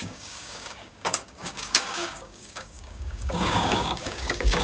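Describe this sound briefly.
Film-handling machinery in a Super 8 sound-striping lab working: scattered mechanical clicks and knocks.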